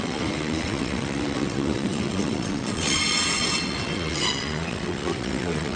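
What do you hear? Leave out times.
Norfolk Southern work train rolling past.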